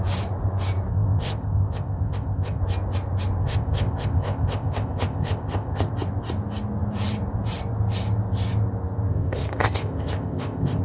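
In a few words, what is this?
paint brush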